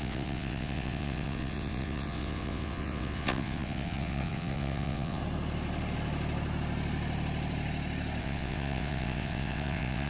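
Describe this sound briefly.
Mahindra compact tractor's diesel engine running steadily while its rear backhoe digs.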